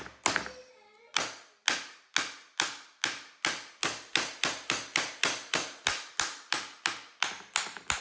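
Wooden mallet pounding a giant lobster claw on a cutting board: a steady run of about twenty sharp knocks, a little over two a second. The thick claw shell is holding and not cracking.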